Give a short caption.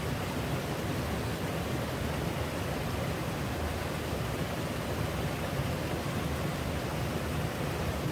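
Small two-tier waterfall on a mountain stream, water falling and splashing over rocks into a pool with a steady, unchanging rush.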